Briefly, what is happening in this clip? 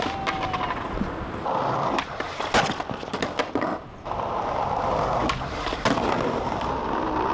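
Skateboard wheels rolling over concrete and paving, broken again and again by sharp clacks of the board striking the ground during tricks.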